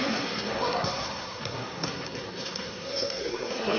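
Futsal ball being kicked and bouncing on an indoor court floor: a few sharp knocks, with short high squeaks of sneakers on the floor and the distant voices of players.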